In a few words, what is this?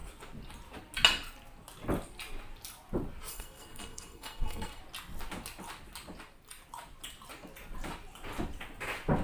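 eating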